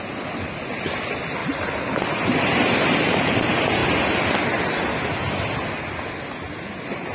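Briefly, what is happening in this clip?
Small waves washing up on a sandy beach and drawing back.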